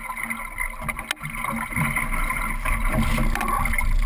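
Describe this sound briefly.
Wind buffeting the boat-mounted camera microphone over water rushing along the hull of a Solo sailing dinghy under way.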